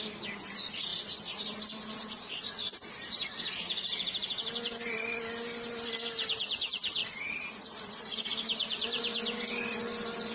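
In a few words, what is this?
drone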